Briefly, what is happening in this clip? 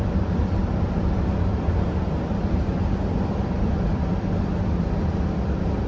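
Cummins ISL9 diesel engine of a 2013 Gillig BRT transit bus running under way, heard inside the passenger cabin as a steady low drone mixed with road and body rumble.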